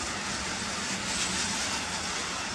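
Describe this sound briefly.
Container freight train passing: the steady, unbroken noise of its flat wagons' steel wheels rolling on the rails.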